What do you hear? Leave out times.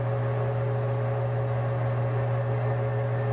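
Metal lathe running at a steady speed, its motor and drive giving a constant hum with a steady whine over it. A carbide tool is fed into the spinning tool-steel workpiece, held in a four-jaw chuck, to cut a shallow witness line.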